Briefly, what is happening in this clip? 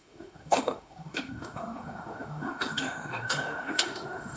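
Close-up eating sounds from a person eating with her fingers: wet chewing and sharp lip smacks as she sucks her fingers.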